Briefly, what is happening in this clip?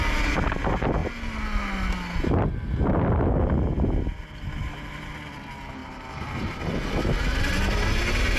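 2009 Zero MX electric dirt bike's drive whining, the pitch falling as the bike slows, quieter while it coasts.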